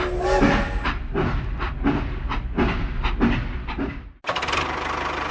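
Mechanical clatter: uneven knocks and rattling for about four and a half seconds, then a sudden break and a steady fast rattle like an engine running.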